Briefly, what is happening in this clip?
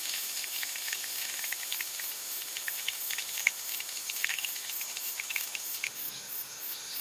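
Insects chirring steadily in a high, finely pulsing drone.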